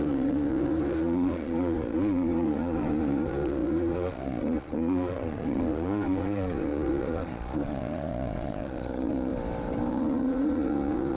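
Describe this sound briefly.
Two-stroke enduro dirt bike engine revving up and down over and over while being ridden off-road, its pitch rising and falling with the throttle.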